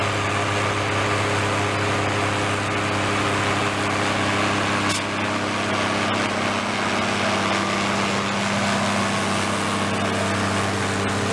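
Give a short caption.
Case IH 1455 XL tractor's six-cylinder diesel engine running steadily under load while pulling a plough through the soil.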